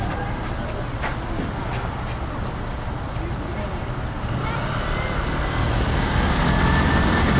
Osaka, near Tennōji Elementary School - basball practice
baseball practice game and harsh pulse of a five line street
近畿 (Kinki Region), 日本 (Japan), 31 March 2013, 10:53